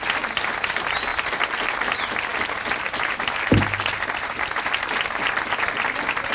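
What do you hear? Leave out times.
Audience applauding steadily.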